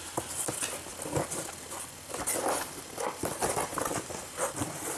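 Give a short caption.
Taped cardboard box being pried and torn open by hand: the flaps and tape scrape, tear and rustle in a run of small irregular scratches and taps.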